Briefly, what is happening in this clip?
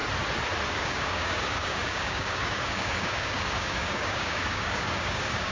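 Drilling-rig blowout fire.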